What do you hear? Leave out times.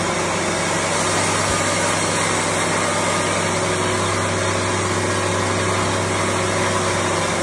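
Wood-Mizer LT70 band sawmill running steadily, its band blade slicing a cookie off an upright deodar cedar log held in a Cookie-Mizer attachment. The machine drone holds at an even level throughout.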